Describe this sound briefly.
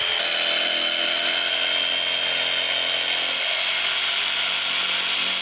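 Cordless drill run in a few short bursts, boring a starter hole through an MDF panel.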